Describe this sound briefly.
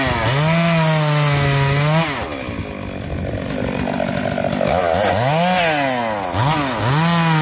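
Stihl MS 382 two-stroke chainsaw cutting through felled tree trunks. The engine revs up and drops back again and again as the throttle is opened and eased between cuts, with long steady stretches at full throttle while the chain is in the wood.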